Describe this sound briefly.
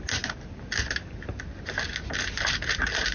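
Small clicks and light scraping from handling ring terminals on the ends of a coax cable as they are fitted over the screw studs of a small plastic amplifier box.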